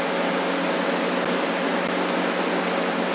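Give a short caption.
Computer keyboard keys clicking now and then as code is typed, a few sharper clicks standing out over a steady hiss and low hum.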